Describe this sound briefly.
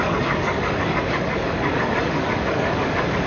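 Model steam locomotive and coaches running along the layout track.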